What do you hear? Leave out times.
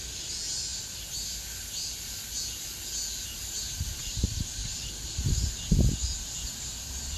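Cicadas buzzing in a steady, high-pitched chorus with a fast pulsing rhythm.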